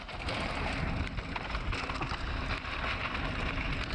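Mountain bike riding fast down a loose dirt trail: knobby tyres crunching and crackling over gravel with a dense, steady clatter and a low rumble.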